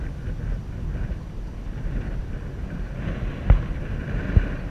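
Wind buffeting a helmet-mounted camera's microphone during a ride, a steady rumbling noise, with two sharp knocks under a second apart about two-thirds of the way in.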